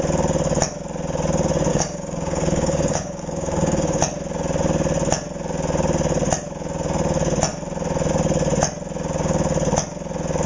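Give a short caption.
1928 Maytag Model 92 twin-cylinder two-stroke engine starting up and running steadily.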